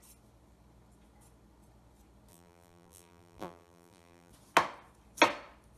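Chef's knife slicing through fresh ginger and striking a plastic cutting board: a light knock about three and a half seconds in, then four sharp chops about a second apart.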